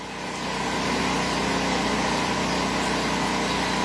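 A steady engine-like motor hum that swells over the first second and then holds at an even level.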